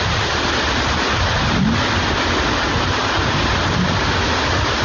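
Steady wash of surf breaking on the beach, with a brief faint distant voice about two seconds in.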